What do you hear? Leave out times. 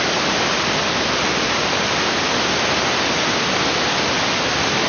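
Steady, even hiss with no other sound: noise on the soundtrack of a silent old home-movie film transfer.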